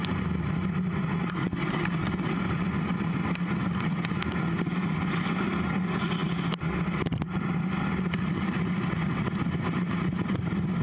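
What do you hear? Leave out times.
Wind rushing over a bicycle-mounted camera and the rumble of riding on a paved trail, loud and steady, with a constant low drone underneath.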